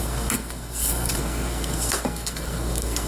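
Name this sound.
bottle cap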